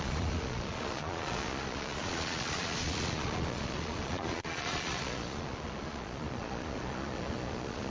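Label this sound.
wind and water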